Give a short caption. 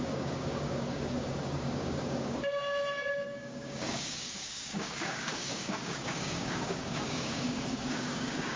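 Hejaz Railway steam locomotive working, with a steady noise of engine and escaping steam.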